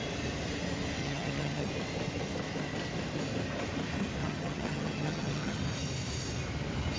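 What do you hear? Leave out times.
Double-stack intermodal freight train rolling past: a steady rumble and clatter of wheels on rail.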